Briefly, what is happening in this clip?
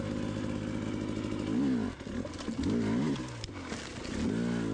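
Two-stroke KTM XC-W TPI dirt bike engine ridden at low speed.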